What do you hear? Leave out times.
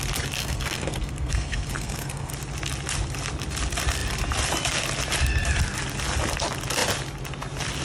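A white courier mailer envelope crinkling and tearing as it is pulled open by hand, in many short irregular crackles over a steady low hum.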